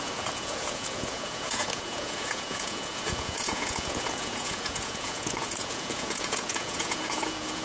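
Golden hamster chewing a flat horn hissing cockroach: quick, irregular crunching clicks in clusters as it bites through the insect's body.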